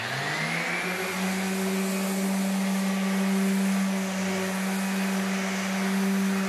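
Electric random orbital sander starting up, its motor rising in pitch over about a second and a half, then running steadily while sanding the fuzz off freshly cut holes in MDF.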